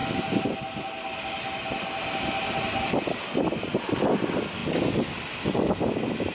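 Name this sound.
subway train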